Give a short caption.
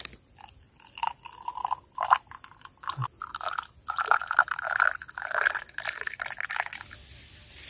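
Instant coffee powder shaken from a paper sachet into a bamboo cup, with light crinkling and ticking.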